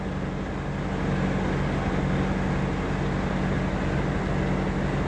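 Heavy diesel machinery running steadily: an even, low engine hum.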